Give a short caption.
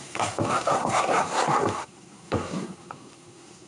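Wooden spatula stirring thick tomato sauce in a nonstick pan.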